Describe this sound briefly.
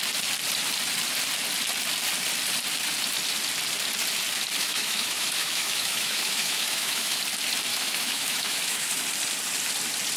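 Hail falling steadily, a dense patter of many small stones striking the pavement.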